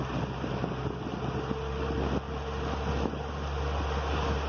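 Boat engine running steadily while under way, with a steady whine joining about a second in and wind buffeting the microphone.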